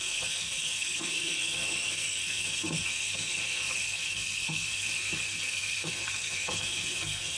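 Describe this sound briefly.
Wooden spoon stirring a thick simmering tomato and eggplant sauce in a stainless steel pan: a steady high hiss from the hot pan, with scattered soft scrapes and knocks of the spoon against the pan.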